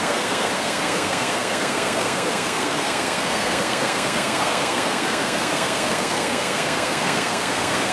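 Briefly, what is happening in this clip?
Whitewater rapids of a canoe slalom course, rushing steadily.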